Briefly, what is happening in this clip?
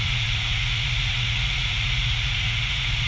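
Light single-engine propeller airplane's engine and propeller droning steadily in flight.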